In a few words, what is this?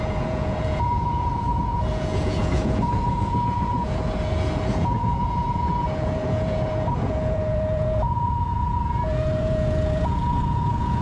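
crossing alarm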